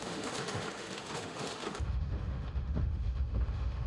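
Heavy rain drumming on a car's roof and windscreen, heard from inside the cabin. About halfway through it cuts abruptly to a low, steady rumble of the car's engine and road noise.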